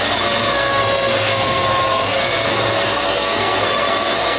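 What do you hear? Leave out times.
Shop vacuum running steadily together with a CNC-mounted router cutting wood, its motor making a steady high whine whose pitch wavers a little under the changing load of the cut.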